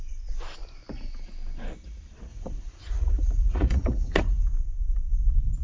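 Irregular knocks and clicks of gear being handled in a kayak, over a steady low rumble on the microphone; the sharpest knock comes near the end.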